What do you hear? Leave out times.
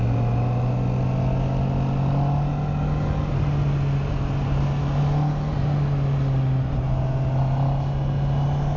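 Motorcycle engine running at a steady cruise.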